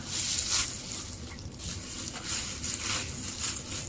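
Eating sounds of fried chicken, biting and chewing in several short bursts, the loudest about a second in. A plastic food glove and wrapping paper crinkle along with them.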